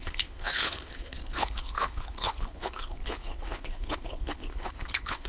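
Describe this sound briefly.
Close-miked crunching and chewing of deep-fried, crumb-coated glutinous rice cakes (ciba): a dense run of crisp crackling crunches as the fried crust is bitten and chewed.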